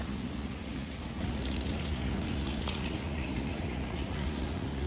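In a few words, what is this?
city ambience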